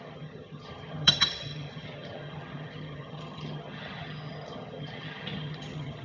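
Small steel tweezers clinking twice in quick succession about a second in, a short metallic ring, as they are set down among the craft tools; otherwise only faint handling of paper.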